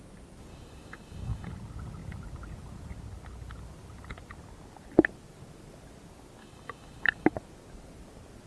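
Water heard through an underwater camera's housing: a low, muffled sloshing rumble for two or three seconds as the camera breaks the surface, then sharp knocks, one loud about five seconds in and a quick cluster of three about two seconds later.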